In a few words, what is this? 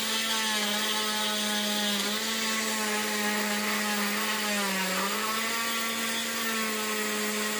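cast saw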